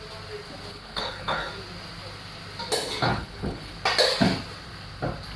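A metal cooking pot and utensil clanking and clinking, a few separate knocks with brief metallic ringing, the busiest stretch a little past halfway.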